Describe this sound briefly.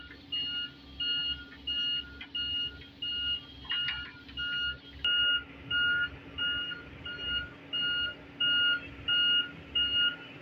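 Diesel engine of a Komatsu hydraulic excavator running, with a machine's warning alarm beeping rapidly and evenly in a high tone.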